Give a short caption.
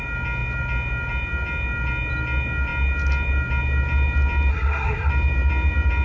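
Freight locomotive horn, MEC 7541's Nathan K5LA (listed as fouled), blowing the grade-crossing signal of two long, one short and one long blast over the steady rumble of the moving train.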